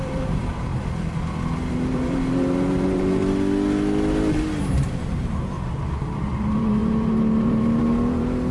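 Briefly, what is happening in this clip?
Porsche GT3's naturally aspirated flat-six engine heard from inside the cabin under hard track driving, its pitch climbing repeatedly as it accelerates and dropping back at each gear change or lift for a corner.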